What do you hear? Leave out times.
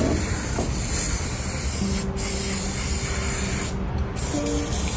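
Pump spray bottle misting cooking oil onto a non-stick metal tart pan.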